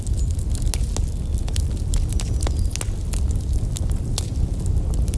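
Pot of meat-and-vegetable curry simmering over a wood fire: irregular sharp crackles and pops over a steady low rumble.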